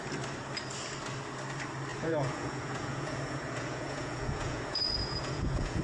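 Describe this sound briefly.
Metal lathe boring out the cylinder bore of an aluminium motorcycle crankcase, its motor giving a steady low hum with scattered sharp clicks.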